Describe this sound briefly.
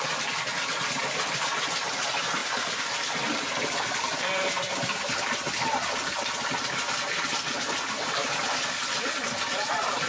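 A steady stream of water gushing into a large stainless steel basin already full of water, splashing and churning without a break.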